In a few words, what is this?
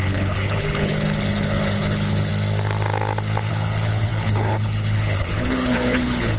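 motorcycle engine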